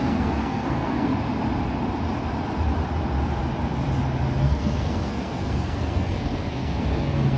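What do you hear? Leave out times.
Steady traffic noise of a busy road, vehicles passing continuously.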